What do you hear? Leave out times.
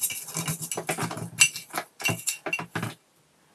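A small stiff hand brush scrubbing rust off wet cast-iron iron parts in a tub of water: quick, irregular scratchy strokes in runs.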